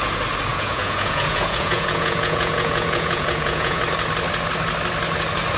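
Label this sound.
diesel engine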